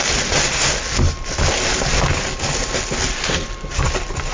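Plastic bubble wrap being unfolded and handled, a crinkling rustle with scattered crackles and one sharp click about a second in.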